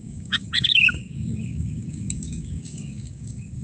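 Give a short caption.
Sooty-headed bulbul (kutilang) calling.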